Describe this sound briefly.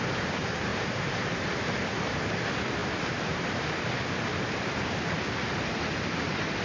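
White water pouring and churning through a concrete channel, a loud, steady rush of falling, foaming water close by.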